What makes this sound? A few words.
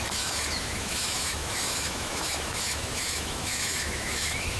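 spray can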